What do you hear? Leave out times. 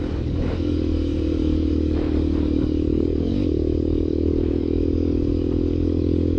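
Motorcycle engine running steadily while riding on a dirt road, heard from the rider's position on the bike. The engine note dips and picks up again briefly several times as the throttle changes.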